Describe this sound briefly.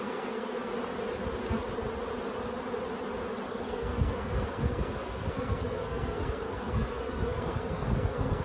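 Honeybees buzzing steadily around an open hive box. A couple of short knocks from a metal hive tool working the frames.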